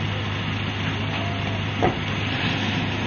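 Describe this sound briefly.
Steady low hum of a vehicle engine idling.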